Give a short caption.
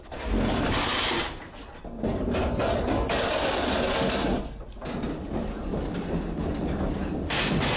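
Manual pallet jack rolling a loaded, shrink-wrapped pallet of racked glassware and dishes across the truck floor, the wheels and load clattering and rattling.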